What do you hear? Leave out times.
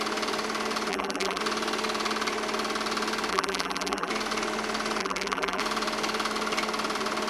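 8mm film projector running: a steady, rapid mechanical clatter from the film advance over a constant motor hum.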